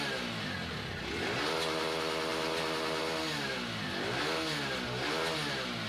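TVS Radeon BS6 motorcycle's single-cylinder fuel-injected engine being revved: it drops from high revs, is revved up and held for about two seconds, then blipped a few times near the end. It starts and revs cleanly, with the engine check light out, now that a cut wire at the ECU has been repaired.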